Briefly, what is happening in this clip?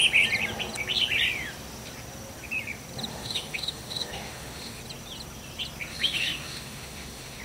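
Red-whiskered bulbuls singing.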